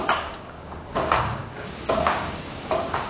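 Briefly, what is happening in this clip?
Badminton racket strings striking a shuttlecock, and the shuttle hitting a wall, in a steady rally.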